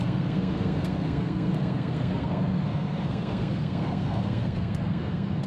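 Stick (arc) welding on thin steel sheet: the electrode's arc crackles and hisses steadily, with a low hum underneath.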